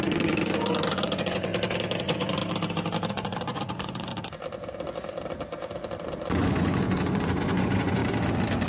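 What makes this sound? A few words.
snowmobile engine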